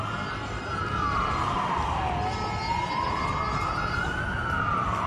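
Emergency vehicle siren wailing in a slow rise and fall, about one full sweep every four seconds, over low street traffic noise.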